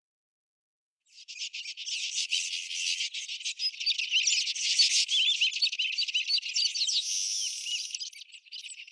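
Dense, high-pitched chirping and twittering of wild birds with insect trills in the bush, starting abruptly about one and a half seconds in after silence and thinning out near the end.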